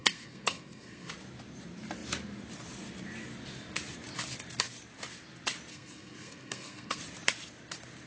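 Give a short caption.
A Rider–Waite tarot deck being handled: cards slid and flicked off the deck and laid down, with a dozen or so sharp card snaps at irregular intervals.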